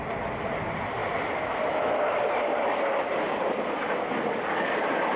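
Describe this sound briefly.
Jet aircraft noise, a steady rushing roar that swells gradually louder as if the jet is approaching.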